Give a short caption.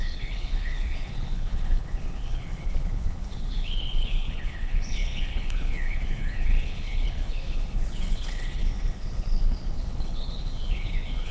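Several songbirds singing in woodland at evening, many short overlapping chirps and warbles throughout.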